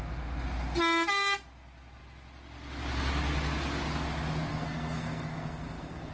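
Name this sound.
truck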